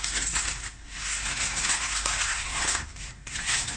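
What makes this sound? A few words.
plastic bag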